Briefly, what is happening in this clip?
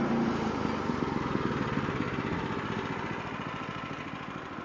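Small gasoline engine of a Woodland Mills portable bandsaw sawmill running steadily.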